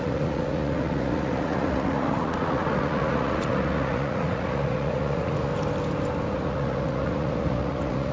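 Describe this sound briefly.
Diesel farm tractors working maize silage on the clamp, a steady engine drone under load as they push and compact the pile.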